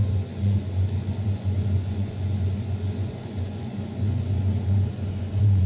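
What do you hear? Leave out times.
Leg of lamb sizzling in oil in a hot stainless steel pot, an even high hiss.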